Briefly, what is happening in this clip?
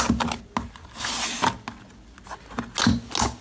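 Thick, glossy marshmallow fluff slime being pressed and poked by hand in a plastic tub, giving sharp wet pops and clicks as trapped air pockets burst. The pops come irregularly.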